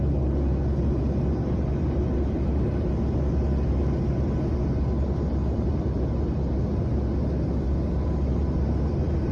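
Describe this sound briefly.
Steady drone of an airplane's engines heard from inside the cabin: a low hum with a few steady tones over it.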